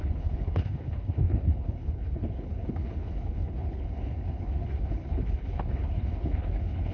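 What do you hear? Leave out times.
Distant fireworks going off: a few sharp bangs.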